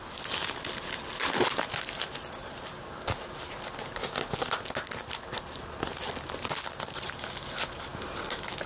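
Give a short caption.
Plastic shrink wrap being picked at and peeled off a disc case by hand: irregular crinkling and short tearing crackles.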